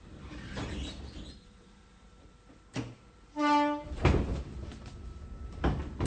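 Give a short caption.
Inside an old-type electric car (KuMoHa 61) standing at a station.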